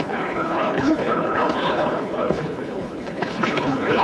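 Boxing arena crowd noise with shouting voices from around the ring, and a few quick sharp knocks near the end.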